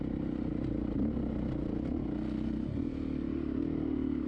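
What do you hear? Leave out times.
Veteran vehicle's engine running steadily under way, a loud constant drone that rises and falls a little in pitch.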